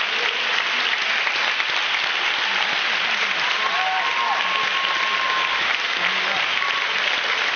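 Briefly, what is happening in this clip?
Audience applauding steadily after a concert band finishes, with a few cheers and whistles.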